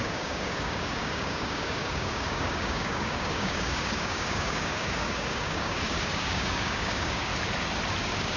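Steady rushing of river water pouring over a full weir.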